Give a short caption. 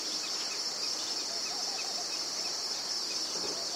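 Steady high-pitched insect chorus, a continuous shrill drone with a fine pulsing texture, with faint scattered bird chirps beneath it.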